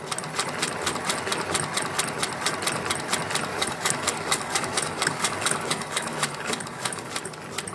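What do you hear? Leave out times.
Vintage Singer 201K hand-crank sewing machine stitching through fabric.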